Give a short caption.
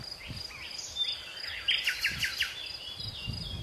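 Nightingales singing in phrases of rapid repeated notes over the steady high chirping of crickets. A brief low rumble comes in a few times.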